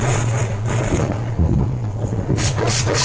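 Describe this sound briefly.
Paper towel rustling and rubbing, wiping out engine parts.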